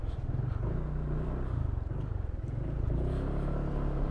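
Motorcycle engine running steadily under way, a low even hum.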